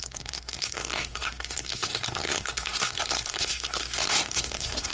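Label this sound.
foil wrapper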